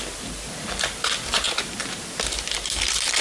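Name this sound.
card pack wrapper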